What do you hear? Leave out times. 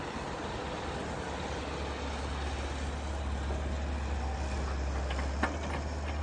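Caterpillar 312B hydraulic excavator's diesel engine running under digging load, a steady low drone that swells as the boom and bucket work the soil, with a few sharp knocks.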